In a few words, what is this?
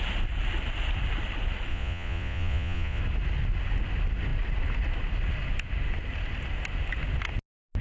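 wind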